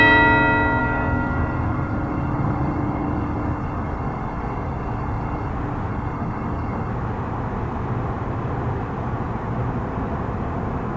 Recorded on a H4N Pro Zoom Recorder, sitting on a bench at the Mills College Bell Tower (AKA El Campanil). This recording begins one minute before the bells rang at 6:30pm. In this recording, you can hear the sounds of cars driving by the tower, and a faint sound of crickets in the background.